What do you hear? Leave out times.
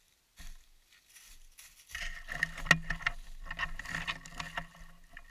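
Electric drive motors and gearbox of an RC tank whining as it runs, with the tracks crackling and rustling over dry leaf litter.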